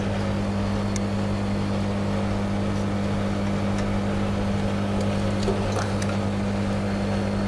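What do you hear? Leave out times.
Steady low machine hum.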